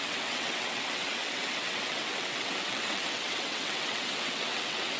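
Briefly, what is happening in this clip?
Iguazu Falls' cascades pouring over the cliffs and crashing into the spray below: a loud, steady rush of falling water.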